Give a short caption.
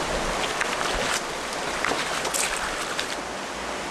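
Small mountain creek's water running steadily over rocks, a continuous rushing with a few brief clicks.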